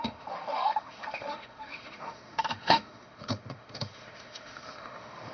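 Tap water running into a stainless steel sink while a metal mixing bowl is rinsed, with several knocks and clatters of the bowl against the sink, the loudest about three seconds in. After about four seconds only the steady stream of water into the drain remains.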